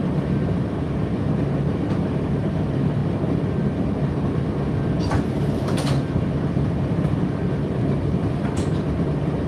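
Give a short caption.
Indesit IDC8T3 condenser tumble dryer running mid-cycle: a steady low hum from the motor and fan as the drum turns. A few sharp clicks or taps sound at scattered moments.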